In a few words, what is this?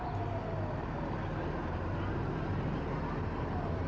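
siren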